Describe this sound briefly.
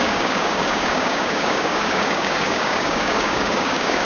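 A small rocky stream cascading over rocks below a stone footbridge: steady, even rushing water.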